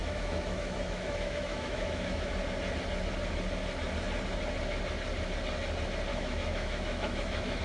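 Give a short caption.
Foley Belsaw circular sawmill with a 52-inch blade, driven off a Ford 4000 diesel tractor, running steadily.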